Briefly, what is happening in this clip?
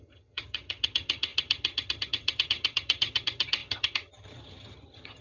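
A metal spoon rubbed rapidly against the mesh of a tea strainer, pushing an egg and milk custard mixture through it.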